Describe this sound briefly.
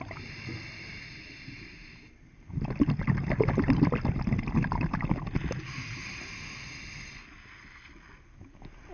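Scuba diver breathing through a regulator.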